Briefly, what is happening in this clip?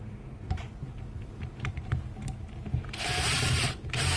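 Light metal clinks and taps as tools work at the bearing seats of a stripped-down router's metal housing, one of them ringing briefly.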